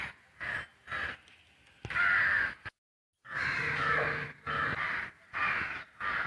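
A crow calling: a series of harsh caws of varying length, repeated throughout, with a short complete break about three seconds in.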